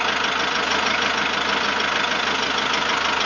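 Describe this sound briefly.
Perkins 4-108 four-cylinder marine diesel idling steadily, heard close up in the engine compartment.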